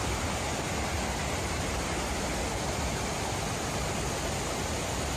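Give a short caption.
White water rushing over the rocks of a forest stream's rapids and cascade: a steady, unbroken rush.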